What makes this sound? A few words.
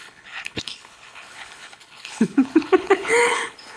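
dog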